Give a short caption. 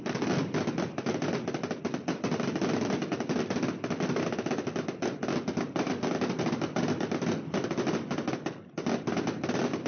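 Fireworks display barrage: rapid, near-continuous bangs and crackling from many shells bursting at once, barely pausing.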